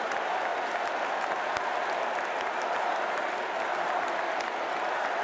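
Large arena crowd chanting and shouting over one another, with scattered clapping.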